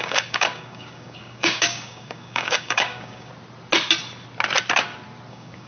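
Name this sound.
airsoft gun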